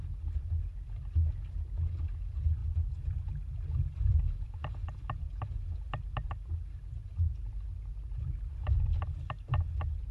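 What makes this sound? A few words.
wind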